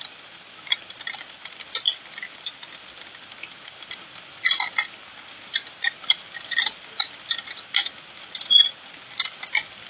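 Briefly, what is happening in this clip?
Raindrops and drips striking a hard surface close to the microphone.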